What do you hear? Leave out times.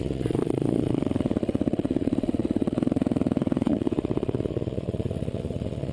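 KTM SX 125 single-cylinder two-stroke motocross engine revving high.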